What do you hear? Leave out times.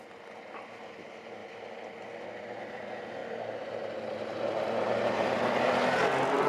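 Snowmobile approaching and passing by.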